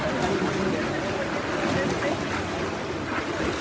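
Steady splashing of swimmers racing down their lanes, with indistinct voices, in a large indoor pool hall.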